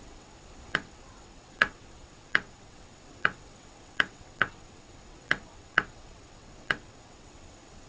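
Push-button switch on an Opel Corsa C radio's control-panel circuit board clicking as it is pressed, about nine sharp clicks at uneven intervals. The multimeter across the switch stays open-circuit while it is pressed: the switch is faulty.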